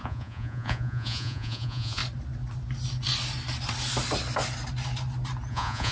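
Soft paper rustling as hands brush across and turn the pages of a paperback coloring book, with the page turn about three and a half seconds in and a couple of faint ticks. A low steady hum runs underneath.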